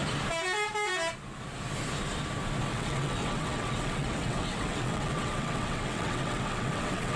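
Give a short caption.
Steady road and rain noise inside the cab of a bus driving through heavy rain.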